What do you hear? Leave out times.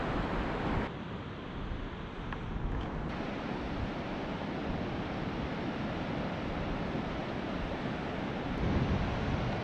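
Steady rush of beach surf mixed with wind buffeting the microphone, its level jumping abruptly a few times where shots are cut together.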